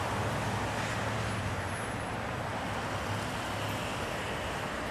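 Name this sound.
traffic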